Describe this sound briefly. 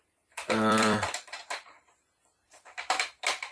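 Hard plastic toy blaster parts clicking and knocking as they are handled and a grip is fitted on.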